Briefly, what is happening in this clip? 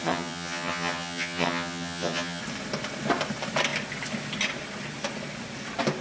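Kitchen faucet running a steady stream into a stainless steel bowl of water full of mushrooms and lemon halves, with scattered splashes and knocks as a hand stirs through them to pick out the lemons.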